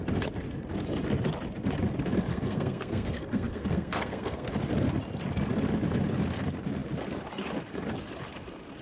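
Thin lake ice breaking against a kayak's hull and paddle: dense, continuous crackling and crunching of ice plates, with sharp cracks here and there, fading near the end.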